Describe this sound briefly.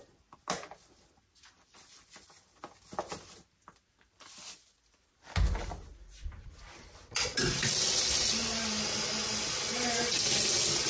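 Kitchen faucet running into a stainless steel sink.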